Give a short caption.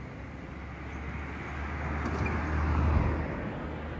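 Road traffic: a steady rush of tyre and engine noise.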